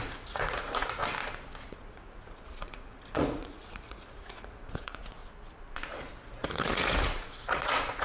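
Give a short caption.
A tarot deck being shuffled by hand.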